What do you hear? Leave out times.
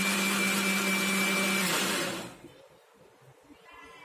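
Electric mixer grinder running at full speed, grinding blanched spinach with a little water into a puree: a loud steady rushing noise with a steady hum.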